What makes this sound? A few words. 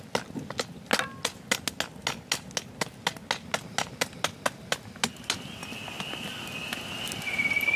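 machete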